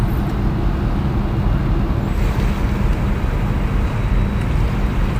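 Steady low drone of a tugboat's diesel engine heard from on board, with a hiss of wind and water over it that grows a little about two and a half seconds in.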